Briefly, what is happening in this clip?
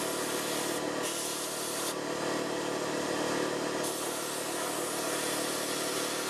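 Harbor Freight sandblast cabinet in use.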